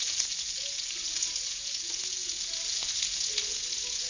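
Raw onion rings sizzling in hot bacon grease in a nonstick skillet as more rings are dropped in, a steady hiss with a fine crackle.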